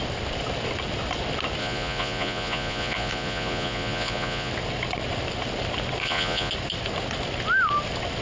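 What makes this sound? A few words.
rain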